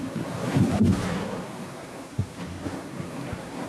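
Microphone handling noise: a few muffled low thumps with a brief rustle, the loudest about half a second in, and a softer thump a little later.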